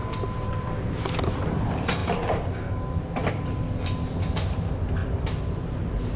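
Steady low drone of a car ferry's machinery, with irregular knocks and clatter, the loudest about two seconds in.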